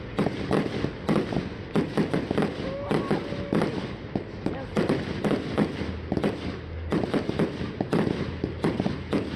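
Fireworks going off in quick succession: many sharp bangs, several a second, in irregular clusters.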